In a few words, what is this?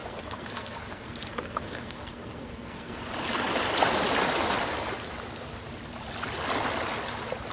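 water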